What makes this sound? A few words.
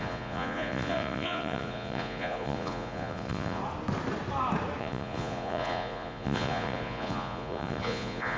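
basketball game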